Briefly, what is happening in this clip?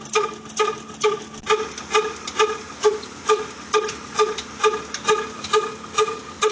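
Old stationary single-cylinder horizontal diesel engine with a heavy flywheel, running slowly and steadily as a flour-mill engine.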